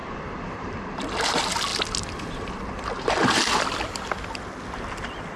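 A hooked trout splashing and thrashing at the water's surface during the fight, in two bursts: about one and a half seconds in, and again about three and a half seconds in.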